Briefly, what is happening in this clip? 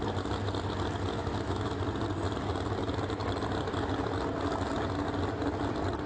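Two no-prep drag race cars' engines idling at the starting line while staging, loud and steady.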